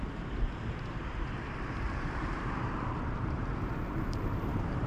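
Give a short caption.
Street traffic heard from a moving bicycle.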